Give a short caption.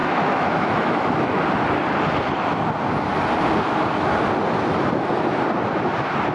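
Steady rush of heavy motorway traffic, lorries and cars passing in a continuous stream of tyre and engine noise.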